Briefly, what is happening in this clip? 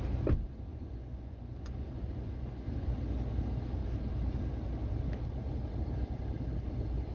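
Steady low rumble of a car heard from inside the cabin.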